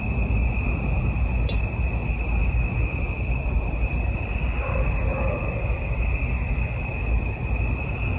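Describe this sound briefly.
Harbor Breeze Lakeside II ceiling fan running at low speed, the only speed it has left with its bad capacitor, as a faint low whir. Over it is a steady high-pitched trill.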